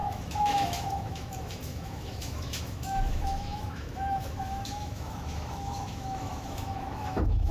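Pied diamond doves cooing, a string of short coos one after another, with a loud low thump near the end.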